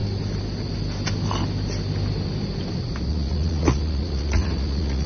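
Steady high-pitched chirring of forest insects, with a few light clicks and knocks from bowls, mugs and spoons being handled.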